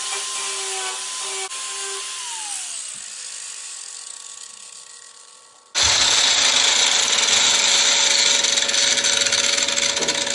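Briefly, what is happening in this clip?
Power tool trimming a sheet-metal patch panel. First comes a steady hum with a held tone.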